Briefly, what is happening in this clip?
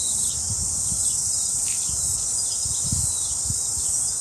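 Steady high-pitched buzz of insects in the background.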